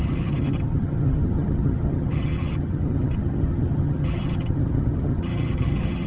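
Steady engine and road noise inside the cab of a Dodge Ram pickup driving on the highway, a low rumble under a higher hiss that cuts in and out several times.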